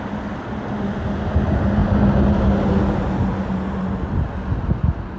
Soundscapes > Urban
City bus engine and passenger transport vehicle. Low-frequency diesel engine rumble. Air-brake hiss during stopping, subtle vibrations from the chassis, tire noise rolling over asphalt. Occasional mechanical rattling and distant urban ambience such as traffic and wind. Recorded on iPhone 15 in Tampere. Recorded on iPhone 15 outdoors at a city bus stop on a busy urban street. Used for study project purposes.
bus, transportation, vehicle